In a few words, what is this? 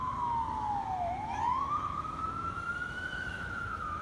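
siren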